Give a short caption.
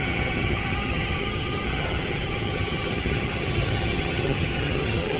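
DJI Mavic Air quadcopter's propellers humming with a steady whine over a noisy background.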